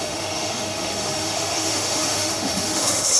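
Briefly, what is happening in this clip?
Bench drill press running steadily while a dull twist bit is fed into a steel knife tang to drill a pin hole.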